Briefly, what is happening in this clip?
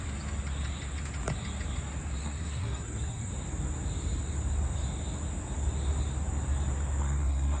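Evening insect chorus.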